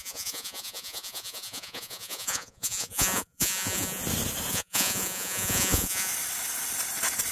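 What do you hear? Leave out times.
Power tool sanding metal.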